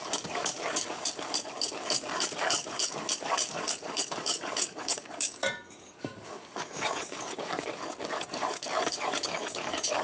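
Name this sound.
spoon stirring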